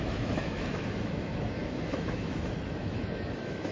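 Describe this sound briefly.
Freight train cars rolling past: a steady loud rumble of steel wheels on the rails, with a faint high wheel squeal over it.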